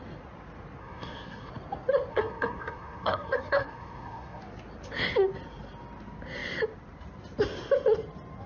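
Young kitten mewing in short high squeaks: a quick run of them, then a few more spaced out, while it is petted.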